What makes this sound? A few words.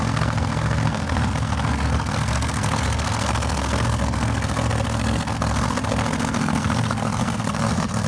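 car engine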